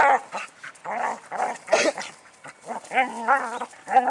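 Border collie making a series of short, pitched whines and yips as she works the rock with her nose. The loudest call comes right at the start.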